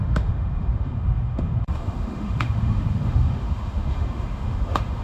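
Sharp knocks of baseballs being hit and caught during infield practice, three clear ones a little over two seconds apart, over a steady low rumble.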